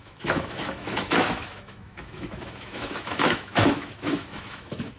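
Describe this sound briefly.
Hardened spray-foam packing and its cardboard shell being broken and pried apart by hand, with irregular crunching, cracking and scraping and the rustle of plastic wrap, and a few sharper cracks along the way.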